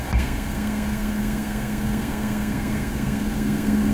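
A steady low hum over background hiss, with one sharp click about a third of a second in.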